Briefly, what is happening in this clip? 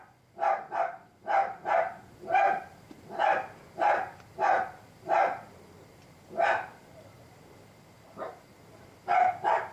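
A dog barking repeatedly, single barks and quick pairs.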